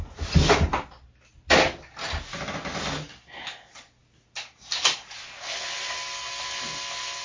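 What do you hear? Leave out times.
Scattered short handling noises.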